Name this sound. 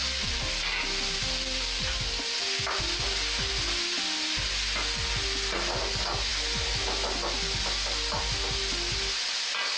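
stir-frying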